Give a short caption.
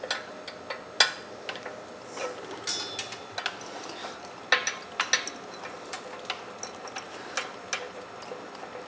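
Irregular metallic clinks and knocks of hand tools on the steel head of a Dake press as a badly bent, square-headed pulley bolt is worked loose, with short clusters of clinks scattered through.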